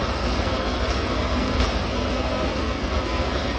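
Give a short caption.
DE10 diesel locomotive idling at a standstill: a steady deep engine rumble, with a few brief high-pitched hisses over it.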